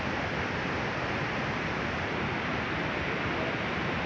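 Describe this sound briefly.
Steady rushing roar of an avalanche's snow and debris flowing down the slope into the river, an even noise with no separate impacts.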